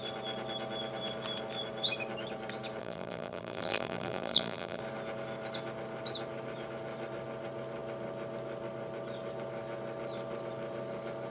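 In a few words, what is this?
chick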